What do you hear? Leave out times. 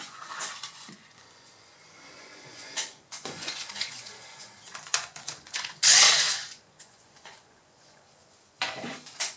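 Irregular clicks, taps and clatter of laptop parts being handled on a workbench: the plastic and metal bottom cover panel and small parts knocked and set down.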